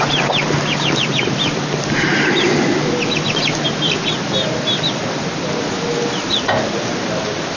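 Chickens, young pullets among them, peeping faintly in short, quick falling chirps in scattered runs. A single sharp click comes about six and a half seconds in.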